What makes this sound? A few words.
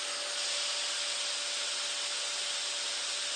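angle grinder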